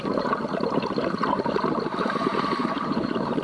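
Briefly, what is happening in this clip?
Scuba diver breathing through a regulator underwater.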